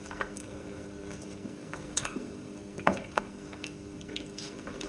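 Plastic spoon scooping through whipped cream and a soft chocolate dessert: a few soft wet squishes and clicks, the sharpest about two and three seconds in.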